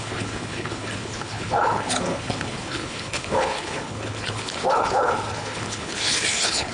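A dog whining in a few short bursts while a person chews, with sharp clicks of chopsticks against a ceramic bowl.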